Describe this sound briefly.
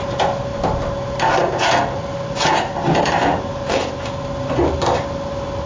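Irregular metal clicks and scrapes of a screwdriver and a fuel-tank sending unit's locking ring against the gas tank's filler opening, as the ring is twisted and knocked to seat its tabs under the tank's retaining notches.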